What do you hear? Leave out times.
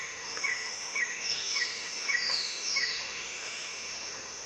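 Birdsong ambience: several birds chirping in runs of short repeated notes and quick downward-sweeping calls.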